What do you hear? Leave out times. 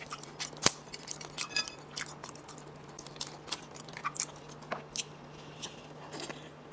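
Langoustine shells cracking and being peeled by hand, with chewing and biting of the langoustine meat: many scattered sharp clicks and snaps, a few louder ones, over a steady low hum.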